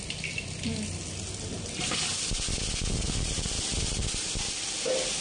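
Oil sizzling in a large cooking pot as ginger-garlic paste fries among whole spices; the sizzle jumps louder about two seconds in, when the paste hits the hot oil, with some low thuds after it.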